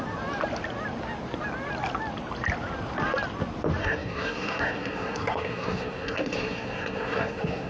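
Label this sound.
goose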